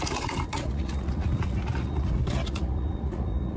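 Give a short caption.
Car idling with the driver's window down, a steady low rumble, with scraping and rattling as a hand works at the car wash's pay machine outside the window.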